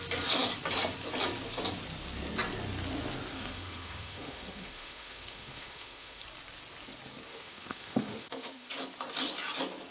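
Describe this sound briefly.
Ground paste of shallots, garlic, red chili and candlenut sizzling in oil in a wok as it fries toward browned and fragrant.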